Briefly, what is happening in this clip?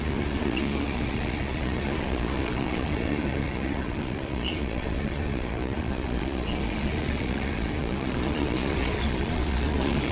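Freight cars of a CSX mixed freight train, boxcars and covered hoppers, rolling steadily past on the near track: a loud, even rumble of steel wheels on rail, with brief high squeaks now and then.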